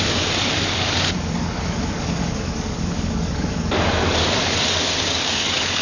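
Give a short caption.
Automatic car wash running on an open-topped Jeep: a steady rushing spray of water and rotating brushes, with a low machine hum underneath.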